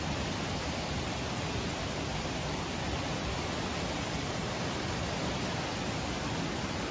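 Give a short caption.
Muddy floodwater rushing in a fast torrent, a loud, steady rush of water.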